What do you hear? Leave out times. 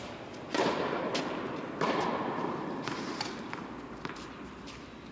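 Tennis racket striking a ball with a sharp crack that rings out in a large echoing indoor tennis hall.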